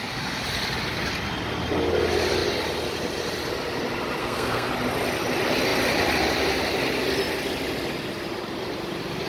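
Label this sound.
freight train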